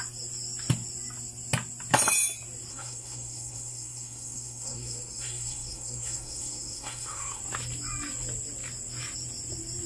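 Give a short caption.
Crickets chirring steadily at a high pitch over a low steady hum, with a few metal clinks from hands and tools on an opened boat gearbox.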